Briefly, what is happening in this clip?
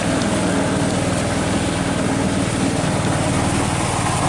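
Small boat engine running steadily at an even pace, with no change in speed.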